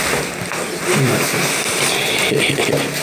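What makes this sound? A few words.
child voice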